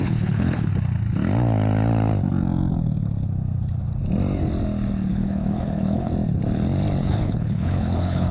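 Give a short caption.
Honda CRF150R single-cylinder four-stroke dirt bike engine, fitted with a 240 big-bore kit, revving and accelerating, its pitch climbing and dropping repeatedly, with sudden jumps in the sound where shots are cut together.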